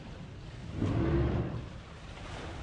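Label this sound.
boat engine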